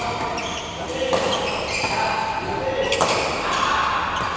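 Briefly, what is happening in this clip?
Badminton doubles rallies in a large indoor hall: sharp racket strikes on the shuttlecock at irregular intervals, with people's voices throughout, echoing in the hall.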